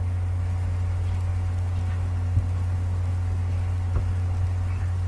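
Steady low electrical hum with no speech, broken by a few faint clicks about two seconds in, about three and a half seconds in, and a sharper double click near the end.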